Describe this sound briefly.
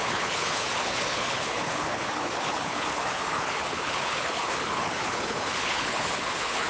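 Steady city road traffic: cars, vans and a truck passing, with tyres hissing on a wet road.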